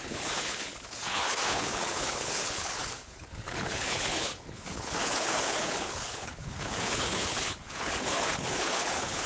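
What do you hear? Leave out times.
Wind rushing over the camera microphone of a skier going downhill, mixed with skis running on groomed snow.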